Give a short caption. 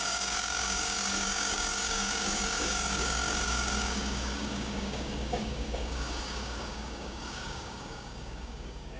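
Electric drill running as it bores a screw hole into a wall.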